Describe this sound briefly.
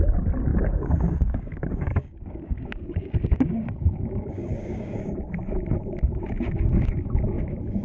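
Muffled underwater sound from a submerged camera at a yacht's hull: churning water and air bubbles.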